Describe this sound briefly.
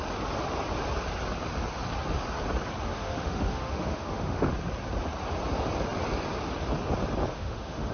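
Wind rumbling on the microphone over the wash of ocean surf on a beach.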